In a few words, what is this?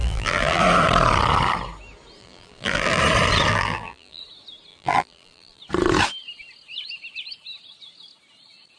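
animal call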